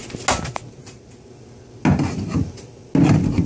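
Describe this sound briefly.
Handling noise from a phone being moved about.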